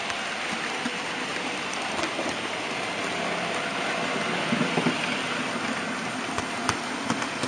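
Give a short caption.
HO scale model train running along its track, heard from a small camera riding on it: a steady rushing noise of wheels and motor.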